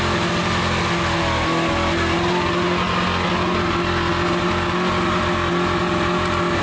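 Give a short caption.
Off-road 4x4's engine held at high, steady revs under load.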